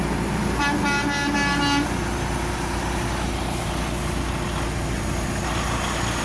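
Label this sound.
truck horn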